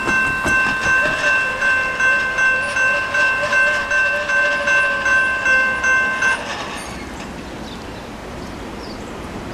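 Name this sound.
train horn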